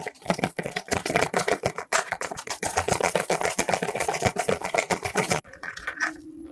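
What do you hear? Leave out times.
Grit and small metal pistol parts rattling in a plastic sieve basket shaken hard over a plastic tub, a dense fast rattle as the grit sifts through.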